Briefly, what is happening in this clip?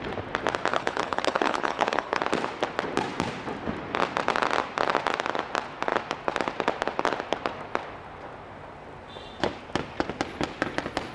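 Aerial firework shells bursting over a display, with a dense, near-continuous crackle of many sharp pops.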